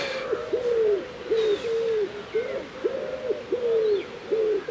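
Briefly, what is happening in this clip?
Pigeons cooing without a break, a low wavering coo repeated over and over, with occasional brief chirps from other birds.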